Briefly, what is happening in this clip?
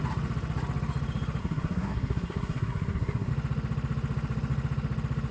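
Miniature railway locomotive's small engine running steadily, with a low even hum.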